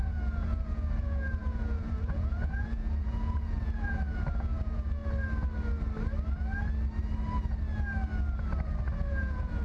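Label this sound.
siren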